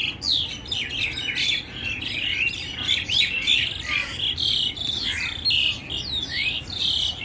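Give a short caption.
Morning chorus of many small birds: dense, overlapping short chirps and tweets.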